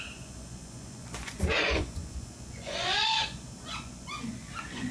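Ural owl giving short calls: a rasping screech about two seconds in, a rising-then-falling squeal about a second later, then a few softer short notes.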